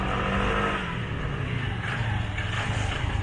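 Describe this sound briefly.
A motor vehicle engine running steadily.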